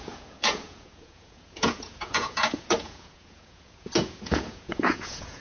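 Irregular light clicks and taps of an HDMI cable plug knocking against the metal rear bracket of the graphics card and the PC case while it is pushed into the port.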